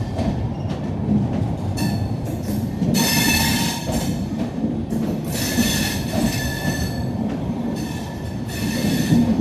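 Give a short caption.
Passenger coaches rolling past on steel rails.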